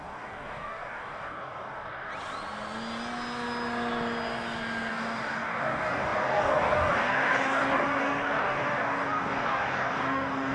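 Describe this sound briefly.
Electric RC airplane flying overhead, its motor and propeller giving a droning hum that comes and goes and shifts in pitch, over a steady rush of background noise.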